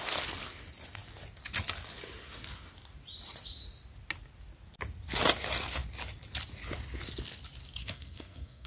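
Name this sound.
dry leaves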